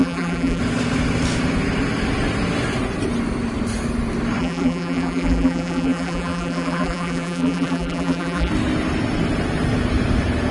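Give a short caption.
Ashok Leyland truck or bus diesel engine running while the vehicle is driven and shifted up through the gears of its 8-speed range gearbox.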